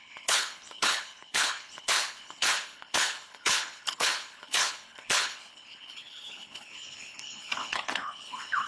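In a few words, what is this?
electric stapler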